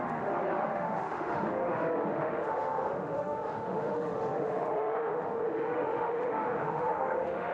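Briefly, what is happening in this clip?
Jet noise from a Saab JAS 39C Gripen's single Volvo RM12 turbofan during a flying display pass, a steady rumble with slowly gliding pitch.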